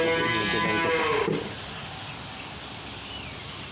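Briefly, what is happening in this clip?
Dairy cattle mooing.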